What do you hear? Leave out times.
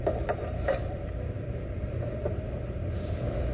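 Chopsticks knocking against a ceramic bowl and dishes.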